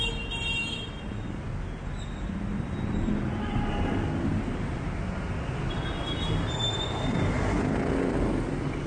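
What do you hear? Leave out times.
Busy street traffic: motorcycles, jeepneys and tricycles running past with a steady low rumble, and several short horn toots.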